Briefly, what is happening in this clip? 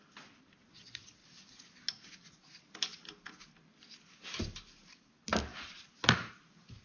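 Scattered light clicks and taps of small metal parts and tools being handled while a cover is screwed onto a small diesel engine's crankcase.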